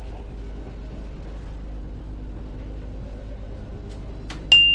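Steady low rumble of a passenger ferry's engine, heard aboard. Near the end a single sharp metallic ding rings on in one clear high tone.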